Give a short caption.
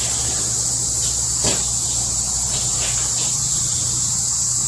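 A few small clicks and taps from hands fitting a custom LED tail light from underneath the car.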